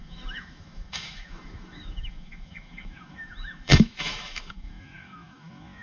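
A single sharp shot about three and a half seconds in, with a short hiss after it, fired at a small fish in shallow saltwater. Faint bird chirps run underneath.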